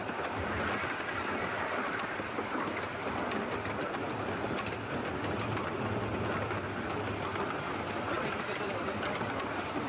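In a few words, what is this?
steam train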